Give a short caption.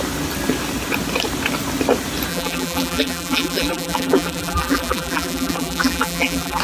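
A person chewing a mouthful of pizza with the mouth closed: soft, scattered mouth clicks and smacks over a faint steady hum.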